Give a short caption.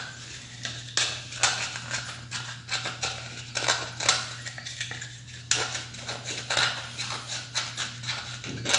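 Knife blade scraping paint off the plastic housing of a System Sensor smoke detector, in many short, irregular strokes.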